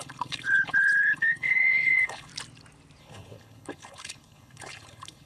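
Light splashing of water in a plastic tub as a baby monkey is washed by hand. Near the start comes a loud, high, thin whistle that rises in pitch over about a second and a half, broken into a few short pieces.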